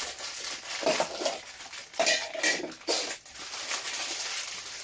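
Sealed black plastic figure bags from Funko Soda cans crinkling and rustling as they are handled and torn open, in several short bursts. There is a sharp click right at the start.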